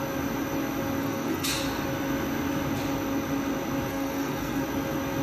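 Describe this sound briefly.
Plastic extruder running steadily with a mechanical hum and high whine while a thin TPE strand comes out of its die.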